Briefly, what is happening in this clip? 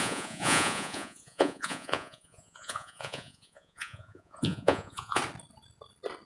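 Close-miked eating sounds of a mukbang.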